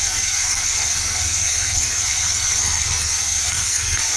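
Steady background hiss and low electrical hum from the recording setup, with a few faint computer-keyboard key clicks.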